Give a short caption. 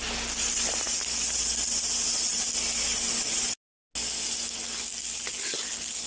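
Ground chilli, tomato, shallot and garlic paste sizzling in hot oil in a wok, with a steady hiss and a few light scrapes from the stirring spoon.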